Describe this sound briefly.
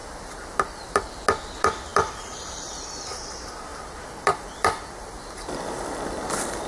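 Hammer striking wood, most likely driving nails.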